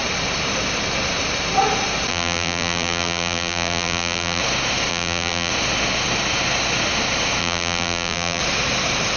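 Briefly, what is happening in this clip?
Steady outdoor background noise, with a few short, faint calls in the distance now and then.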